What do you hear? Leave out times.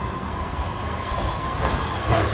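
E259 series Narita Express electric train pulling away and gathering speed: its motors whine, rising slowly in pitch, while the clickety-clack of the wheels over rail joints grows steadily louder.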